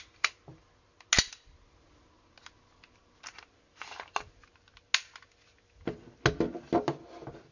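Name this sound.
airsoft pistol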